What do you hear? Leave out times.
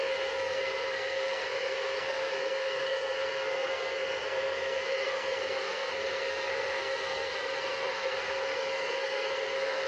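UNIKARA ionic hair dryer with a diffuser attachment running steadily on the hot setting: a constant whine over the rush of air.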